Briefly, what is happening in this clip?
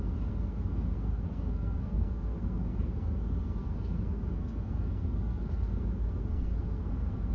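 A person biting into and chewing battered fried food, with a few faint crunches. A steady low hum runs under it and is the loudest thing heard.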